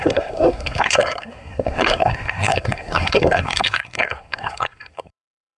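Seawater sloshing, gurgling and splashing around a waterproof camera as it moves between underwater and the surface in shallow surf, with many irregular sharp splashes. The sound cuts off abruptly about four and a half seconds in.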